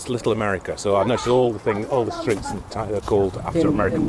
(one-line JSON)
{"title": "Efford Walk Two: Little America - Little America", "date": "2010-09-24 16:12:00", "latitude": "50.39", "longitude": "-4.10", "altitude": "72", "timezone": "Europe/London"}